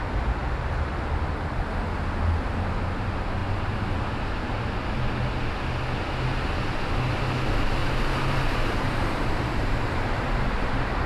Washington DC, K ST NW - Tunnel
USA, Virginia, Washington DC, Cars, Truck, Tunnel, Road traffic, Binaural